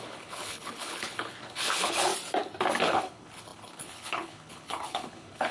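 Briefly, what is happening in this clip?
Hands handling a cardboard product box and its packaging: rustling and scraping with a few sharp knocks.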